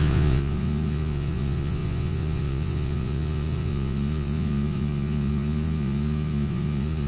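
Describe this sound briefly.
2023 Yamaha MT-09's inline three-cylinder engine, breathing through a de-catted Two Brothers full exhaust, idling steadily on a cold start after a brief flare as it catches.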